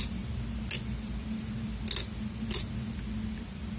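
Soroban (Japanese abacus) beads flicked by a finger, clicking against the frame: four short, sharp clicks spaced out over a few seconds, the third a quick double click.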